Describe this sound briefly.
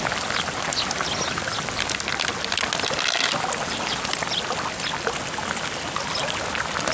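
Hot pot broth simmering over a crackling wood campfire, with scattered small pops.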